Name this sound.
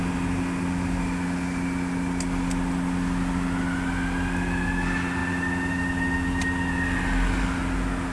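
hooter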